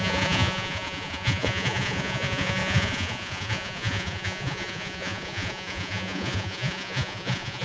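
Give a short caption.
A small trowel scraping and knocking against a metal plate as wet cement is mixed on it, in a run of repeated short scrapes over a steady hiss.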